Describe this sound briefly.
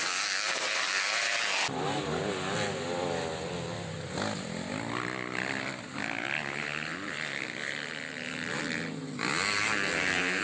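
Dirt bike engines revving and easing off repeatedly as the bikes ride the trail. The engine sound changes abruptly a few times.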